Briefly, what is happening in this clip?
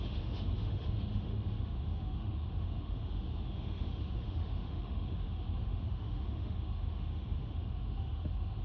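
Steady low rumble of street traffic and an idling vehicle engine, unchanging throughout.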